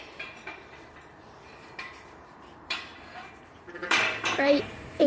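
A few sharp metallic clinks and knocks, spaced about a second apart, from a steel railing gate being handled and climbed.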